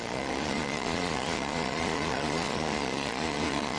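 A steady, low engine drone that grows a little louder over the first second and then holds.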